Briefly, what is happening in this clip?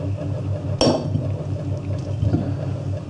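Crockery and a metal serving spoon clinking as Brussels sprouts are served from a bowl onto a china plate.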